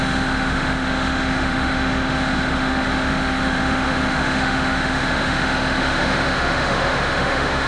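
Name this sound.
motor grader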